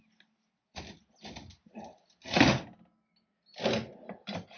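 Irregular short scrapes and knocks from hand work on a metal lathe chuck, about nine in all with brief pauses between them, the loudest about halfway through.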